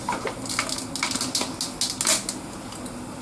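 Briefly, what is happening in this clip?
Light clicks and taps of a metal spoon against a small cup and of seasoning bottles being handled while liquid seasoning is measured out by the spoonful.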